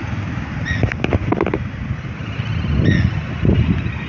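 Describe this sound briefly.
Open-air lakeside ambience: low wind rumble on the microphone.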